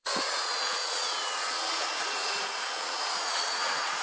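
V120D02S micro RC helicopter in flight: a steady, high-pitched motor and rotor whine over a dense hiss, its pitch dipping slightly a second or so in.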